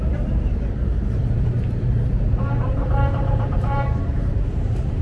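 Steady low rumble of road traffic on the bridge deck overhead, heard from the walkway underneath, with a short pitched call about three seconds in.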